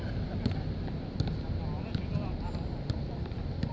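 Basketball being dribbled on an outdoor hard court: five sharp bounces, roughly one every three-quarters of a second, over steady low background noise.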